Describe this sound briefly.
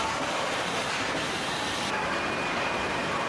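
Car assembly-line machinery: a steady mechanical din of robots and conveyors with frequent clanks and clicks.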